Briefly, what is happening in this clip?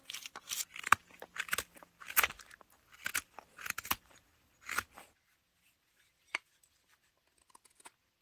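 Spoon-carving knife slicing shavings out of the bowl of a wooden spoon.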